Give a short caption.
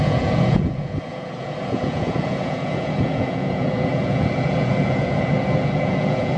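Airbus A319 jet engines running at taxi power: a steady roar with a high whine.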